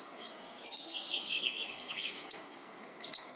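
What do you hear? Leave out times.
Small songbirds chirping and calling.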